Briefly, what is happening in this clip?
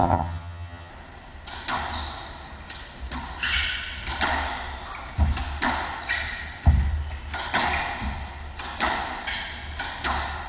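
Squash rally.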